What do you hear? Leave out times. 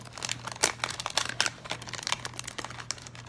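Clear plastic sticker sleeve crinkling and crackling in the hands as stickers are slid out of it, in irregular bursts of crackle.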